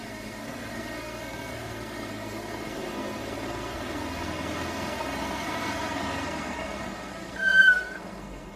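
An old car's engine running as the car drives up, growing louder as it approaches. About seven and a half seconds in, as it draws up, there is a brief, loud, high-pitched squeal, and then the engine sound fades.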